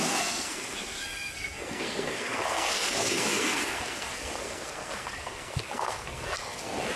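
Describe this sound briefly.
Shore ambience: a steady wash of wind and small waves on shallow water, swelling several times.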